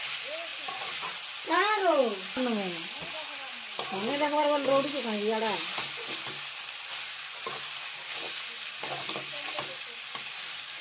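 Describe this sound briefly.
Chicken pieces with onions and spices sizzling as they fry in an aluminium kadai, a steel spoon stirring and scraping against the pan.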